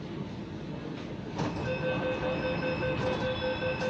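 Delhi Metro train running and braking into a station. About one and a half seconds in it gets louder, and a steady high squeal with several pitches sets in as the train slows to a stop.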